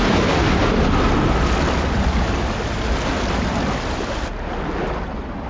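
A sudden loud rush of noise with a low rumble underneath, which starts all at once and slowly dies away over several seconds.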